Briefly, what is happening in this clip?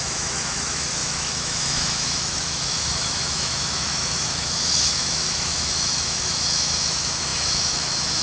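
Outdoor field ambience: a steady high chorus of insects that swells a few times, over a steady low rumble.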